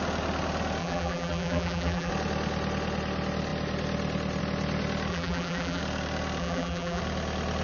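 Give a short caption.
Kubota diesel engine of a Rotair D185 T4i towable air compressor running steadily at idle.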